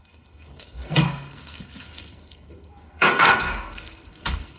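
Black enamelled metal baking tray handled and set down on a benchtop: a few clanks, the loudest about two-thirds of the way in with a short ring, another just before the end.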